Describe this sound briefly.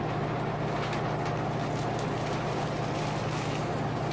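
Steady hum of an electric fan running, with a few faint clicks and rustles of the phone being handled.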